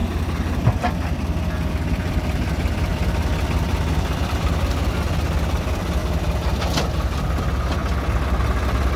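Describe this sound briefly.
Diesel engines of a JCB backhoe loader and a tractor running steadily while the backhoe digs and loads soil, with a few sharp metal clanks spread through.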